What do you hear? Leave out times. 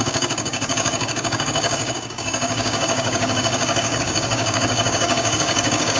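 Benchtop mini milling machine running, an end mill cutting a metal block held in the vise. A few clicks come first.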